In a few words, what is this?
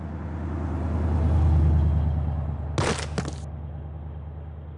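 truck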